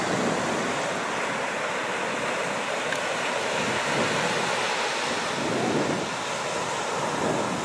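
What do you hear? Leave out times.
Ocean surf breaking and washing up a sandy beach: a steady rushing that slowly swells and eases.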